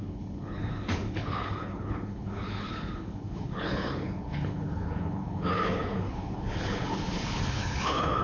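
A person breathing heavily, with audible uneven breaths and sniffs about every one to two seconds over a low steady hum. There is a single sharp click about a second in.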